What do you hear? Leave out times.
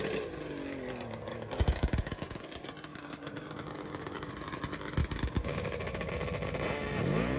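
Modified ATV drag-racing engines revving hard, their pitch climbing and falling again several times.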